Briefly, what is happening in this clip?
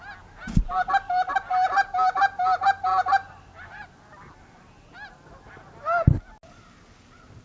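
A flock of snow geese calling overhead.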